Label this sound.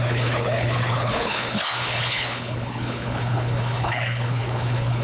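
machinery hum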